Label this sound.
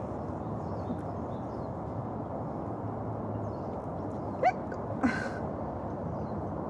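cat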